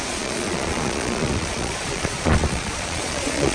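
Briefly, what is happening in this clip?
Hurricane-force wind and heavy driving rain in a loud, steady rush, gusting and buffeting the microphone.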